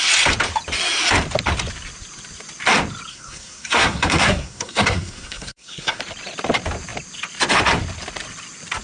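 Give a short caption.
Hammer blows nailing wooden planks to a shed post.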